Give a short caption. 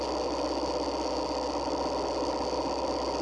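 Yamaha Midnight Star 1900's V-twin engine running steadily while the motorcycle is ridden.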